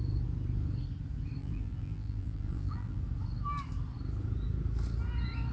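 Kingfisher chicks calling: a few short chirps midway, then a run of brief pitched calls near the end, over a steady low rumble.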